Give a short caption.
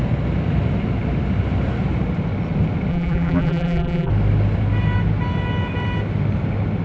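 Car engine hum and road noise heard from inside the moving car's cabin.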